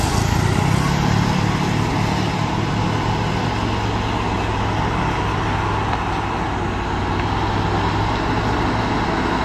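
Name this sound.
truck engine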